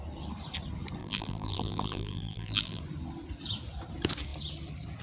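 Birds chirping in short calls over a steady high insect drone, with a few sharp clicks.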